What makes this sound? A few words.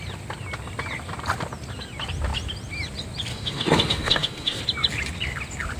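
bird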